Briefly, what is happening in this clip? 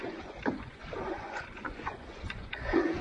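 Double-bladed paddle strokes pulling through calm lake water beside a solo canoe, alternating sides.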